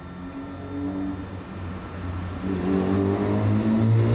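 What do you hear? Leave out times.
A motor engine running and revving up.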